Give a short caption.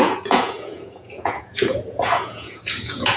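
Close-miked eating.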